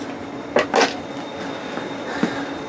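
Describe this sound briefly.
A few light clicks and knocks.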